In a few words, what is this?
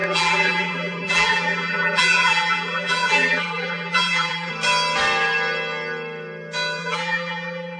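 church bell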